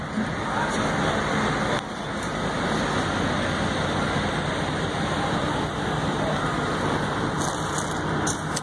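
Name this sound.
machinery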